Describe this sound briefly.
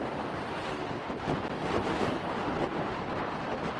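Wind buffeting the microphone: a loud, rough rushing that rises and falls unevenly.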